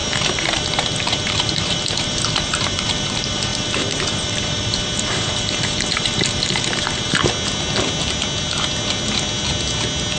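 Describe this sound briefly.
Mother dog licking her newborn puppy: soft wet licking with scattered small clicks, over a steady tape hiss.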